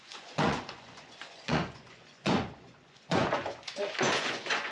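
Sledgehammer blows into a lime-plastered timber-lath (tabique) wall, about one a second and quickening near the end. Each is a sharp impact followed by a short rush of falling plaster and broken lath.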